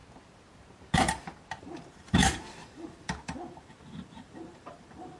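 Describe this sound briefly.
Handling noise from a UPS circuit board and its plastic case being moved about on a table: scattered light clicks and taps.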